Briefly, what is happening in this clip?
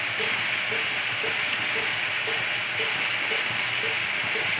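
Steady sizzling and simmering hiss of food cooking in a pan on a gas stove.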